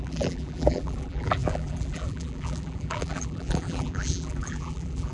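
Dog whining and yipping in short calls, over a low steady rumble.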